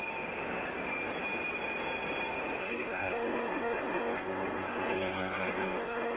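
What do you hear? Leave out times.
Freight train of empty bogie flat wagons rolling slowly past, its wheels squealing in thin, high, wavering tones that come and go over a steady rolling rumble.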